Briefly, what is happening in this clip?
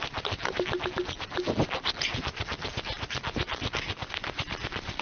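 Footsteps crunching through frost-covered bog vegetation, a quick, steady run of short crisp crunches.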